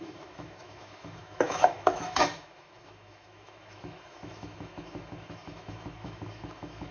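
A steel spoon stirring and scraping in a steel pan of cooking palm jaggery syrup, with three or four sharp clinks of spoon against pan about one and a half seconds in.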